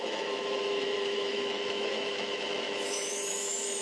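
Knife-grinding wheel turning on its shaft with a steady hum. About three seconds in, a steel knife blade is pressed to the wheel's rim and a high, wavering grinding squeal joins in.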